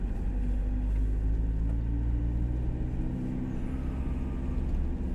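Iveco Daily light truck's engine running with road noise, heard from inside the cab while driving: a steady low drone whose pitch wavers slightly.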